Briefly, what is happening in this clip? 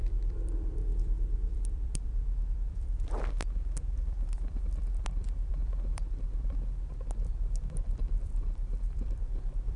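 Experimental sound piece: a deep, steady hum under scattered crackling clicks.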